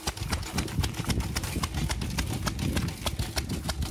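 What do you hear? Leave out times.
Small steam engine of a steam bicycle running under way.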